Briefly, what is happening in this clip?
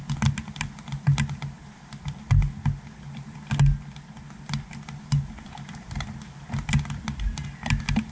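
Raindrops striking the plastic dome housing of a GoPro Hero7 camera.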